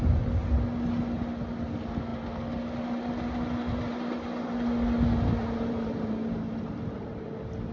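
Motorboat engine running at a steady pitch, with wind gusting on the microphone.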